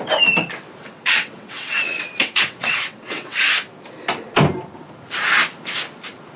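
An apartment's front door being handled and pushed shut: light rustling and clicking, a few short squeaks, then one sharp thud about four and a half seconds in as the door closes.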